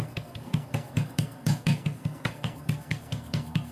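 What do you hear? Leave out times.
Fingers and palm patting a ball of shortcrust dough flat against a stone worktop.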